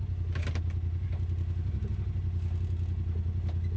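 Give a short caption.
Yamaha Wolverine RMAX 1000's twin-cylinder engine running at low revs as the side-by-side crawls over rock.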